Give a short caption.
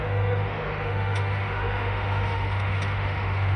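A steady low hum under an even hiss, with a few faint clicks.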